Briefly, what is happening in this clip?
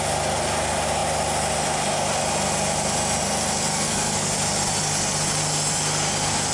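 Wood-Mizer LT40 Wide bandsaw sawmill running with a steady engine drone.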